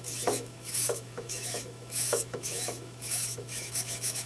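Small radio-control servo motor on a model steam locomotive whirring in short buzzes, about two a second, as it is worked back and forth to operate the whistle valve, over a faint steady low hum.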